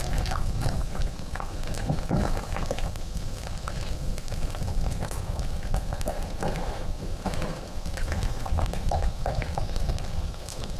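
Silicone spatula stirring soft ricotta cheese and condensed milk in a glass bowl: wet squelching and irregular light clicks as the spatula works through the mixture and against the glass.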